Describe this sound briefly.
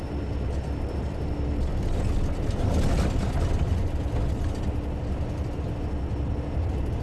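A car driving, heard from inside.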